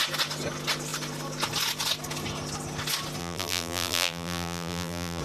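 Bubble wrap and packing tape crinkling and crackling in irregular bursts as they are pulled and torn off a small box, over a low steady hum that drops out for about a second midway.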